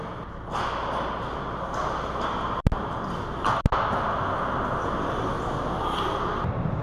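Ice hockey skates scraping and carving on the ice, a steady scratchy hiss, with a couple of sharp clicks about two and a half and three and a half seconds in.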